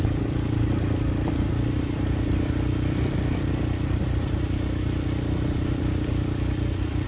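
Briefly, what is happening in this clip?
Small motorcycle engine running steadily at cruising speed, heard from the rider's seat, with rumble from the tyres on a dirt road.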